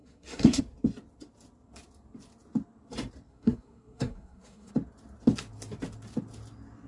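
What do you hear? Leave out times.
Blade of a military shovel used as a pry bar, working at wooden ceiling boards and trim: a string of scrapes, creaks and knocks of wood and metal.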